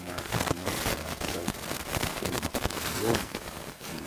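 Small packets of parts being handled: irregular crinkling and rustling of packaging, with a brief murmur of voice near the end.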